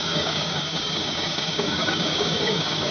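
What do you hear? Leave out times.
Horizontal band sawmill's steel band blade cutting lengthwise through a large log, a steady high hiss.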